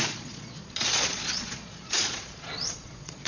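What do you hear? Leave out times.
Machete chopping bamboo stems.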